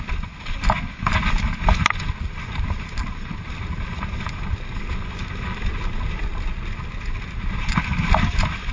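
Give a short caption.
Canyon Nerve AM mountain bike ridden fast down a wet, rocky trail, heard from a chest-mounted GoPro. A steady rumble of tyres on gravel and wind on the microphone runs throughout, broken by sharp knocks and rattles as the bike hits rocks.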